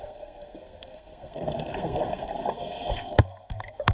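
Underwater recording of a scuba diver's exhaled bubbles rumbling and gurgling from the regulator for about a second and a half, starting about halfway through. A single sharp knock follows near the end.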